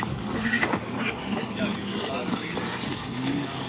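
Steady low engine hum of a motorized watercraft on a lake, with faint voices over it.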